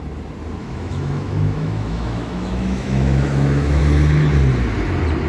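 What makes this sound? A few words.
vehicle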